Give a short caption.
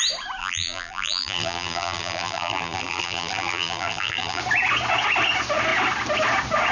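Several guinea pigs wheeking.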